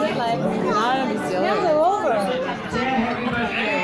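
Several voices talking and calling out over one another: lively chatter at a table in a busy room.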